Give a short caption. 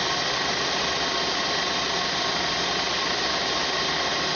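Comet 9" x 42" vertical milling machine's spindle running.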